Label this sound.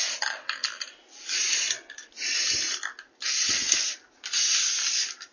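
spray paint can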